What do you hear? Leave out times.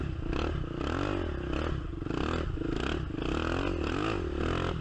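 ATV engine revving up and down over and over as the quad is ridden hard, with knocks and rattles from the machine over rough ground.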